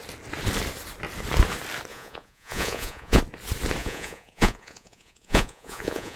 me playing with and unzipping a woven nylon bag(at least i think its nylon). i unzip and zip the bag a few times in this sound. this was recorded at my desk.